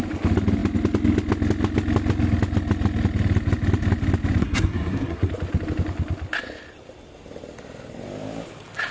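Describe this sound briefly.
Dirt bike engine heard from on the bike, running under throttle on a steep, rough trail.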